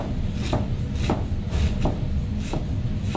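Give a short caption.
Large kitchen knife chopping cabbage on a cutting board.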